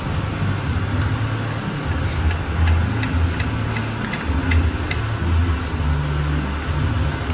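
A metal spoon clicks lightly several times against a plastic tub as chili sauce is scraped out into a pot, over a steady low rumble.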